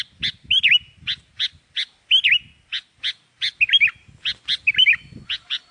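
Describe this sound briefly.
Sooty-headed bulbul calling: a fast run of short chirping notes.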